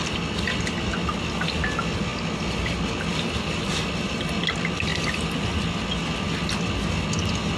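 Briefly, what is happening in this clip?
Grape liquid dripping and trickling into a large pot as boiled grapes are worked by gloved hands, with many small scattered drips and ticks over a steady low hum.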